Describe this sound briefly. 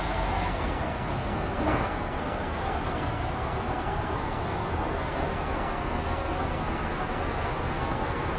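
A bus running: a steady, deep engine rumble mixed with road noise.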